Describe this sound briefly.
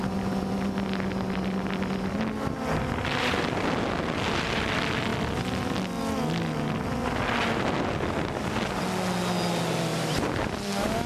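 DJI Phantom quadcopter's motors and propellers humming steadily as it flies, heard from the camera on the drone. The pitch holds.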